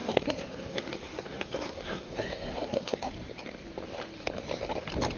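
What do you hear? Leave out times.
Ice skate blades on natural lake ice: a run of short, irregular scrapes and clicks as the skaters stride.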